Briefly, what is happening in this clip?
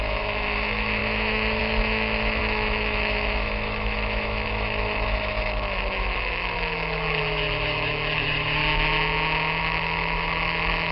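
Motorcycle engine heard from onboard, running at steady cruising revs over a constant rush of wind and road noise.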